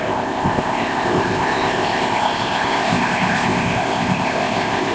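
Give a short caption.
Twin outboard motors running steadily at high throttle, their propellers churning the shallow water into spray, as they power the boat up onto its trailer.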